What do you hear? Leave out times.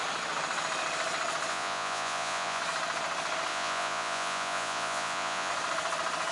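Kubota ARN460 crawler combine harvester's diesel engine running steadily with its machinery and tracks.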